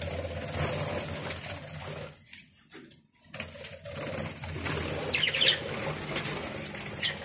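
Budgerigars chirping, a few short high calls about five and seven seconds in, over a steady low rumble.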